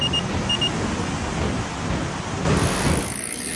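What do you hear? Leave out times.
Sea surf breaking on the shore, a steady rushing noise.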